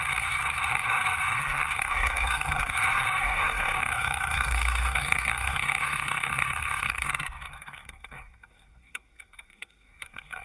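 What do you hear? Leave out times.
Rotax Max 125cc two-stroke kart engine running steadily at racing speed, picked up by a camera mounted on the kart.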